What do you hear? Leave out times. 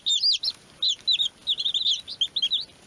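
A brood of baby chicks peeping.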